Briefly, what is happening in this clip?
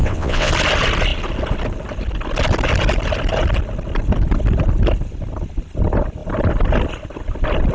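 Hurricane-force wind buffeting the nest camera's microphone, with driving rain.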